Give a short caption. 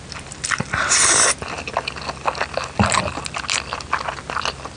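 Close-miked eating sounds: chewy noodles and rice cakes in a sticky sauce being slurped in several short loud bursts, with wet chewing and mouth clicks in between.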